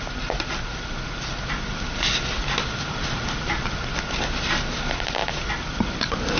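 Circular knitting needles clicking and ticking lightly at irregular intervals as stitches are knit, with soft handling rustles of the yarn and work. A faint steady tone runs underneath.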